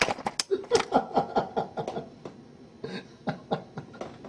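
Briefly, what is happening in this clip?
A cat batting at a small plastic toy robot at close range.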